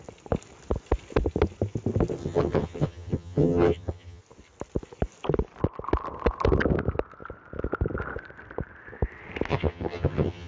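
Storm rain landing close to a phone's microphone in many irregular sharp taps and thumps, with wind buffeting. A faint tone rises slowly in pitch around the middle.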